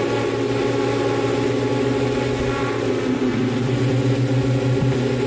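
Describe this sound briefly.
Multirotor drone's motors and propellers humming steadily.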